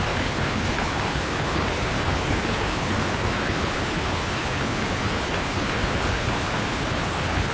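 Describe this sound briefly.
Heavy rain falling steadily: an even hiss with scattered individual drop ticks.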